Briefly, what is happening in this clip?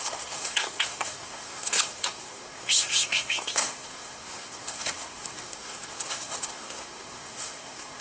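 Five-week-old Chihuahua puppies play-fighting, giving short high-pitched squeaks and yips in quick runs.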